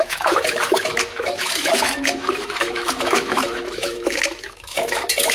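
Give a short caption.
Mentos and small hard candies dropping by the handful into the water of a toilet bowl, a rapid patter of plops and splashes, with a hand swishing through the water to scoop them up.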